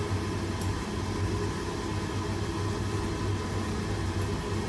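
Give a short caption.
Steady drone of a commercial kitchen's gas wok range burning under a large pan, together with the ventilation fan, with a constant low hum.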